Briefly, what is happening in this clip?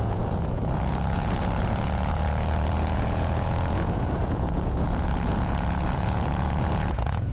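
Harley-Davidson Road Glide's V-twin running loud and steady under way at road speed. The engine pitch slowly rises and falls, with a few brief breaks as the throttle changes.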